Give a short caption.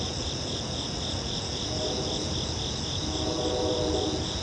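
Crickets and other insects chirping in a field.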